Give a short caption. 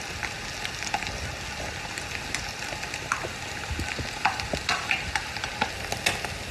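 An egg frying in oil in a frying pan on its flipped side: a soft steady sizzle broken by scattered sharp crackles and pops.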